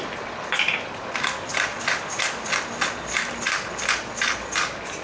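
Hand-turned spice grinder being twisted: a run of evenly spaced ratcheting grinding strokes, about three a second, starting about half a second in and stopping about four and a half seconds in.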